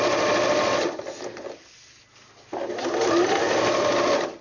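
Electric sewing machine stitching a zipper onto PUL fabric with a zipper foot. It runs for about a second and stops, then runs again for about two seconds from just before the middle and stops shortly before the end.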